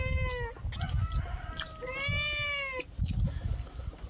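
Domestic cat meowing repeatedly: a short meow at the start, a fainter one about a second in, and a longer, drawn-out meow about two seconds in.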